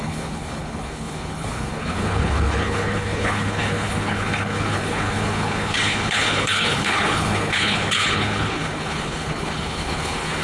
Papierweg, Amsterdam, Nederland - Wasted Sound ICL
Wasted Sound
‘‘With the wasted sounds it is discussable if the sound is useful or not. It might in most cases not be useful. But what we have to consider is that the sound is often a side product of a very useful thing, which proves again that you have to have waste to be productive.’’
Noord-Holland, Nederland, 6 November 2019